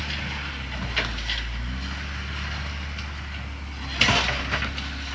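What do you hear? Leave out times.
Jeep Wrangler towing a small off-road trailer, driving slowly over rough ground: the engine's low, steady running, with a few knocks.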